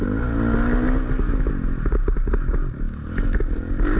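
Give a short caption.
Off-road dirt bike engine revving up and down as the rider works the throttle through a rough, twisty trail, with clatter and scraping from the bike bouncing over the ground and brushing past vegetation.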